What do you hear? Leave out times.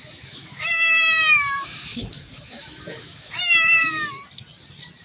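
A hungry stray tabby cat meowing for food.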